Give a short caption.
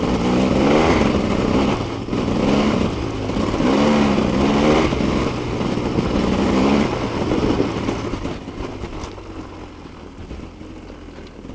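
Dirt bike engine pulling along a trail, its pitch climbing again and again with the throttle.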